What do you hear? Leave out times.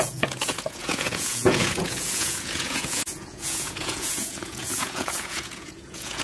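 Aluminium foil crinkling and rustling in irregular bursts as hands peel it open.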